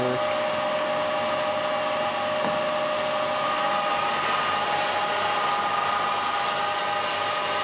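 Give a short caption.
Harrison CNC lathe turning stainless steel with flood coolant spraying on the part: a steady whine from the spindle drive over the hiss of the coolant.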